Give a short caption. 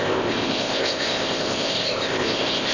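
Freight train cars (tank cars, covered hoppers and boxcars) rolling past close by: a steady, continuous noise of steel wheels running over the rails.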